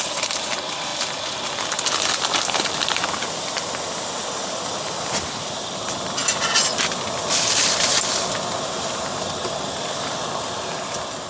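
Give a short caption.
Food cooking in a pan: a steady sizzling, bubbling hiss of liquid, with a few sharp knocks and clinks of utensils against the pan.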